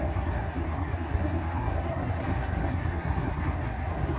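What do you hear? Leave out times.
Heavy diesel engine of a large mobile crane running steadily.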